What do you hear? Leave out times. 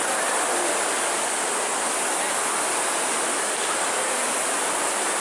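Many Concept2 rowing ergometers running at once, their air-braked fan flywheels making a steady whirring rush under the rowers' strokes.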